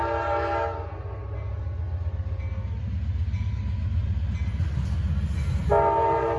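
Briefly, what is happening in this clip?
Amtrak GE Genesis P42DC diesel locomotive's air horn blowing at a grade crossing over the rumble of the engine.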